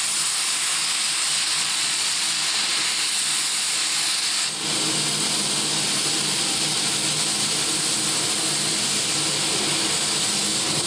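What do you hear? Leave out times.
Steam hissing steadily from the small 0-4-0 tank steam locomotive Flagg Coal Company No. 75 as it stands with its fire made up, without the beat of exhaust chuffs.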